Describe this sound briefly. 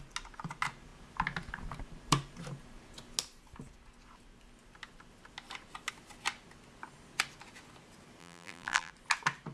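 Irregular clicks and taps of hard plastic toy parts: the ears are pressed into place on a Play-Doh dentist playset's plastic patient head, and the set is handled. The clicks come in quick clusters.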